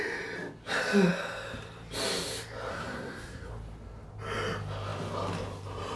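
A man sobbing hard: a run of ragged, gasping breaths and choked cries, the loudest about two seconds in.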